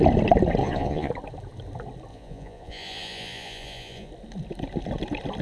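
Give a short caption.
A scuba diver breathing through a regulator underwater: a hiss from the regulator on each inhale.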